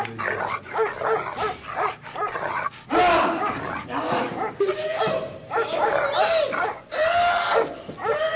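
A dog barking and yelping over and over, the calls rising and falling in pitch, with longer whining yelps in the last few seconds.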